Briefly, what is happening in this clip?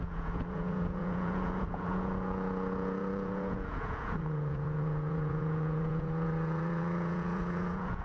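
Audi TT 3.2 V6 engine and exhaust under way.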